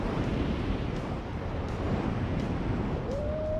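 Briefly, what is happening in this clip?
Steady wind rushing over the camera's microphone during a tandem parachute descent under the open canopy.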